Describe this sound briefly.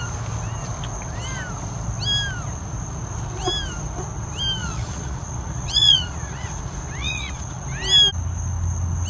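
Newborn kittens mewing.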